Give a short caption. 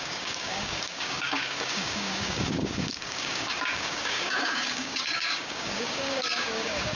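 Fresh cauliflower florets being snapped off the head by hand: a scatter of crisp snaps and cracks, with pieces dropping into an aluminium colander, over a steady hiss.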